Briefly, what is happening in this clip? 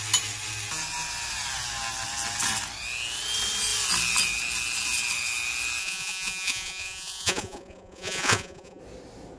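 A handheld rotary tool with a grinding bit whines at high speed as it grinds rust off a motorcycle's rotted rear frame rail, its pitch dipping and recovering as the bit bites into the metal.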